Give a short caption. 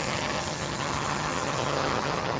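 An engine running steadily, a low even hum over a noisy rush.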